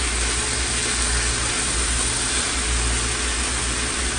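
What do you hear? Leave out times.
Seasoned chicken breasts sizzling in oil on a stovetop grill pan: a steady frying hiss.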